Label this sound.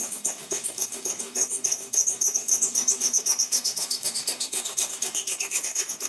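hand saw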